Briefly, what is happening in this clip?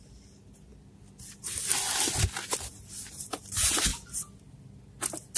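Packaging being torn and crinkled while a product is unwrapped.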